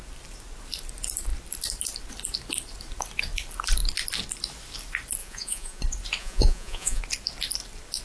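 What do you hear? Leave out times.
A tabby cat eating wet cat food from a glass plate: irregular wet smacking, licking and chewing clicks, with a few louder knocks scattered through.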